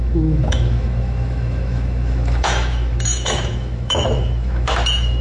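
Small glass tea cups clinking as they are picked up and set down on a metal tray: a faint clink about half a second in, then a run of sharp clinks, each with a brief ring, from about two and a half seconds in. A low steady hum runs underneath.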